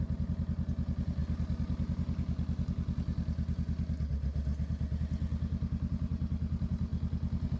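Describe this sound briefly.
Honda Rebel 500's parallel-twin engine running with a steady, even exhaust pulse while the bike rolls slowly.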